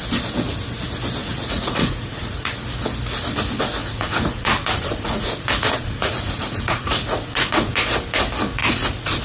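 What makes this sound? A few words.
oil pastel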